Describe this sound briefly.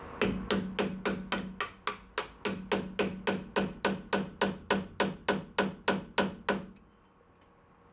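Hammer blows on a brass drift, driving a bearing onto a VW bus rear axle shaft at the gear reduction box.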